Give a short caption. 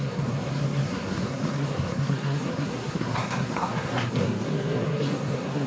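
Metal tongs clinking against a wok and ceramic bowls as braised beef and broth are poured over noodles, a few short clinks scattered through. Under it a steady low kitchen hum.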